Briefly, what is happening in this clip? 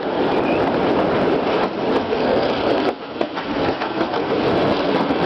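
A train running along the track, heard from aboard: a steady loud rumble of wheels on rails, with occasional clacks as it rolls through the rail yard.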